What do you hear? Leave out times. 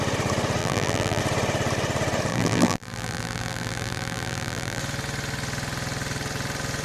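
Motorcycle engine running steadily while being ridden.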